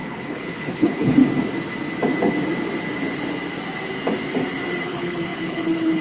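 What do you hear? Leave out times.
Kaohsiung MRT Red Line train heard from inside the car, running and slowing into a station.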